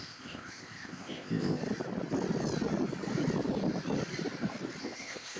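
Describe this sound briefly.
Dense chorus of many wetland birds calling at once, waterfowl among them, in a steady overlapping din of short calls.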